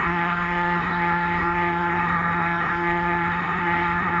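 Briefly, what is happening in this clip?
Electric pusher motor and propeller of a HobbyKing Bixler model glider, heard from on board in flight.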